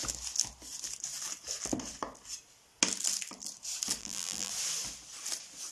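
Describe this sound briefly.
Kitchen knife cutting through the crisp, flaky baked crust of a cheese börek.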